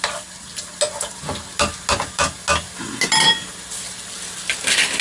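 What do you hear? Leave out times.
Wooden spatula stirring and knocking against a frying pan as beef pieces fry with a faint sizzle.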